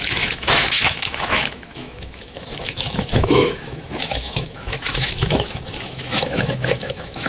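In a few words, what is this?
plastic bag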